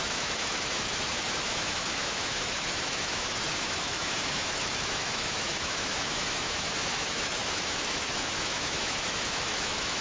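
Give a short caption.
Steady static hiss of FM-demodulated audio from an RTL-SDR receiver tuned to 435.7 MHz, the D-Star-ONE Sparrow satellite's 4800-baud GMSK downlink, with no breaks or distinct bursts.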